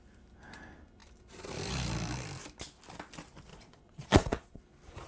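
Cardboard shipping box being opened: a box cutter drawn along the taped seam for about a second, then cardboard flaps rustling and a sharp knock a little after four seconds in.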